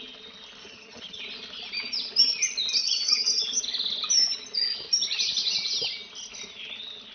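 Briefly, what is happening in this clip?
Many small birds chirping, short calls overlapping throughout.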